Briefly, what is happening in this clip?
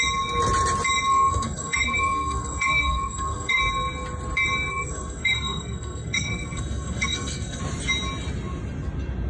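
Amtrak passenger train pulling into the station, cab car leading with an SC-44 Charger locomotive pushing at the rear.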